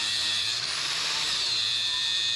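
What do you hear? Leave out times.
Electric angle grinder grinding off old nails that stick up out of a wooden deck board. It runs without a break, its high whine sagging and recovering as it bites into each nail.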